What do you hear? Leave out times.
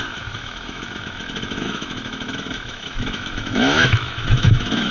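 Husaberg TE300 two-stroke enduro engine running at low speed, its note rising and falling with the throttle, with knocks and clatter from the bike over rough ground.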